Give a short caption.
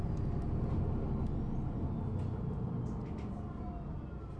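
MAN NG 313 articulated bus under way: its diesel engine and ZF automatic gearbox running, the note stepping in pitch as it changes gear.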